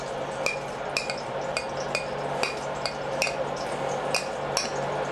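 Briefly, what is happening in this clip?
Metal spoon clinking and scraping against the bowl while scooping sauce and spreading it on a toasted bun: repeated light clinks, some ringing briefly, over a steady hum.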